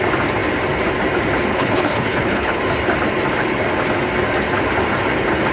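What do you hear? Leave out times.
An engine running steadily at constant speed.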